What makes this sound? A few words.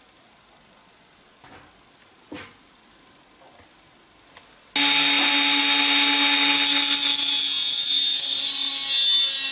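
grinder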